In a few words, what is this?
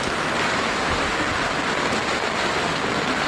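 rain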